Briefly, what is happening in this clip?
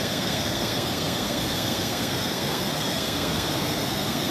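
Steady, unbroken rushing of a large Mekong waterfall's cascades and white-water rapids, with a thin high-pitched buzz held steadily over it.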